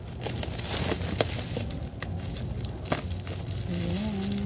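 Bubble-wrap packaging crinkling and tearing as it is picked open by hand, with many sharp crackles.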